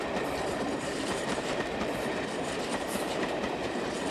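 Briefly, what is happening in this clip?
English Electric Class 37 diesel locomotive 37250 working hard under power, its engine growing louder as it approaches and passes close by.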